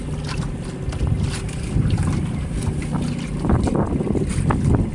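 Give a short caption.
Wind buffeting the microphone on a small boat at sea, a steady rough rumble, with water splashing and slapping against the hull.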